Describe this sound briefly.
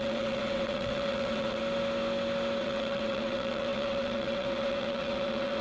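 Small electric fan running steadily: a constant whirring hiss with a steady two-note hum.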